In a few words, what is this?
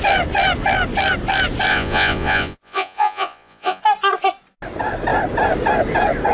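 swan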